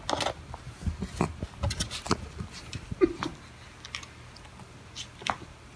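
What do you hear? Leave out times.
Small dog mouthing and gnawing a large knotted rawhide bone.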